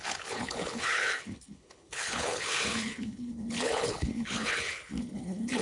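An animal eating: noisy chewing bursts about once a second, with a short low grunt-like sound twice.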